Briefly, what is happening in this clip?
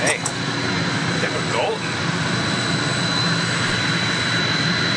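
Steady running drone of a VFD-driven water booster pump motor, with a constant high-pitched whine over a low hum.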